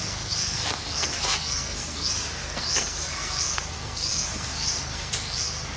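Outdoor ambience: a small animal's high call repeats steadily about twice a second, each call rising in pitch, over a low steady rumble with a few faint clicks.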